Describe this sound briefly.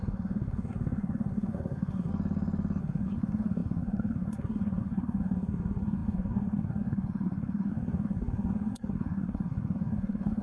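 Small engine on a fishing boat running steadily at a constant speed, an even drone.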